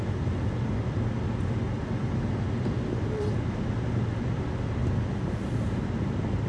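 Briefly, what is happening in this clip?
Steady low rumble of a car driving at speed, with engine and tyre noise heard from inside the cabin.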